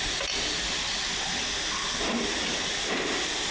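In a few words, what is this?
vocalization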